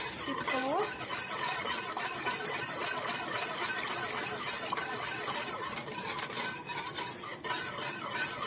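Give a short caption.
Wire whisk beating a thin liquid in an aluminium saucepan: a continuous rapid scraping and clinking of the wires against the metal pot as the mixture cooks and thickens.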